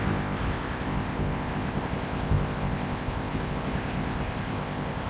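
Steady noise of surf washing on the beach, mixed with wind rumbling on the microphone.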